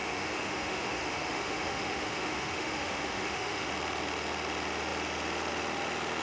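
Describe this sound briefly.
Sewing machine running steadily as it stitches free-motion embroidery on fabric held in a hoop.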